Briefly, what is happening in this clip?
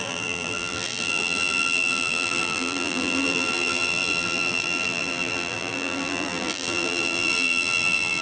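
Thameslink Class 700 electric multiple unit running slowly along the platform, giving a high, steady squealing whine of several held tones over the noise of its wheels on the rails.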